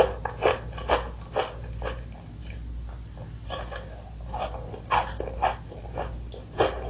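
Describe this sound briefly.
Close-miked eating: repeated crisp bites and crunchy chewing of chocolate-coated treats, a chocolate bar and a wafer ice-cream cone.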